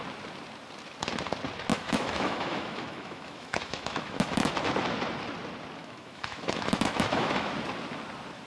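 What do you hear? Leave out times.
Fireworks display.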